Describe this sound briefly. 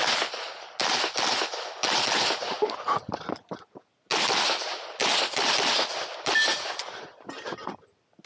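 A 9mm CZ Shadow 2 pistol firing 147-grain rounds in fast strings of shots, mostly in quick pairs.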